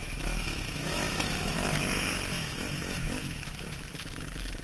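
Motocross bike engine heard from on board, its pitch rising and falling as the rider works the throttle, under a steady rush of wind and noise.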